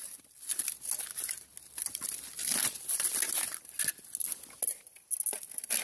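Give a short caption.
Sneaker soles scuffing and stamping on gritty paving stones, with a helmet shell knocked and scraped underfoot. An irregular run of crunches, scrapes and sharp knocks.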